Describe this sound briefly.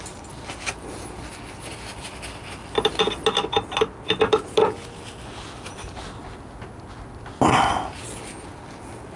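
Screwdriver working the burr screws of a DF64P coffee grinder as the new burr is tightened down: groups of light metallic clinks with a short ring, and a couple of louder scraping rustles in between.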